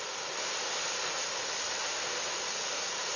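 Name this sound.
paddle wheel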